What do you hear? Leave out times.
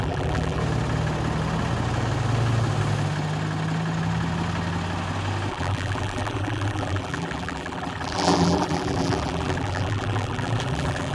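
Diesel engines running: the Sonalika DI-35 tractor idles close by while the JCB backhoe loader's engine revs up and down in repeated swells as it works.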